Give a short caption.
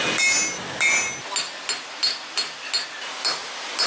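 Hand hammer striking red-hot spring steel on an anvil.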